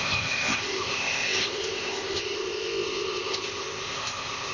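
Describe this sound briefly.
Battery-powered hydraulic rescue ram running with a steady motor whine as it pushes a car's dashboard up and forward.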